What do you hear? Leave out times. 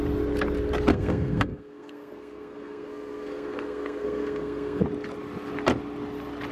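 A steady mechanical hum throughout.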